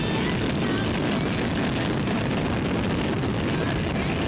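Enduro motorcycle engine running under way on a dirt track, with heavy wind buffeting on the camera's microphone. The sound is loud and steady.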